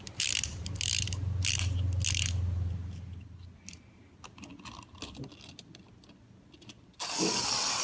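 Small plastic wind-up toy train being wound, its clockwork ratchet clicking in about four short bursts. Near the end the released train's clockwork motor starts a steady whirr as it runs across a cardboard book page.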